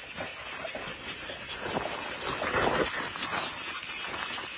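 Cicadas singing in a steady high chorus that pulses about three times a second.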